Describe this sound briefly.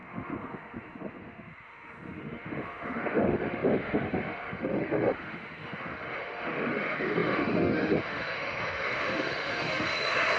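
Jet engines of an Airbus Beluga transport plane on approach, growing steadily louder as it comes in low toward overhead.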